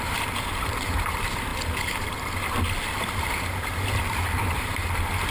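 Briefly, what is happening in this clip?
Water splashing and sloshing around a sit-on-top kayak being paddled through choppy sea, the paddle blades dipping and pulling through the water, over a steady low rumble. A few short sharp knocks stand out.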